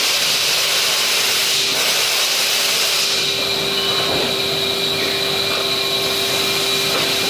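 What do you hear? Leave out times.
Steady mechanical hiss and hum of running machinery.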